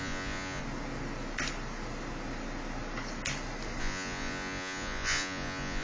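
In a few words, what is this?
computer click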